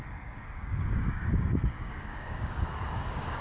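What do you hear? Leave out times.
Wind buffeting the microphone in uneven low gusts. Vehicles pass on the highway.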